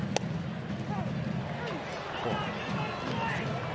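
A single sharp pop of a pitched baseball smacking into the catcher's mitt for strike three, about a third of a second in, over the steady murmur of a ballpark crowd.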